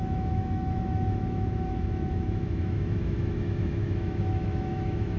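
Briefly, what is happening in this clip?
Boeing 777-300ER's GE90-115B turbofans at takeoff thrust, heard from the cabin over the wing during the initial climb: a steady deep rumble with a constant whining fan tone above it.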